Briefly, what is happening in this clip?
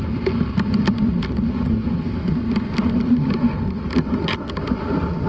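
Dog sled gliding over a packed snow trail behind a running dog team.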